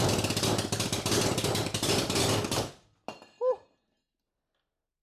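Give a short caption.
Homemade 3D-printed 180cc single-cylinder four-stroke engine running loud and fast.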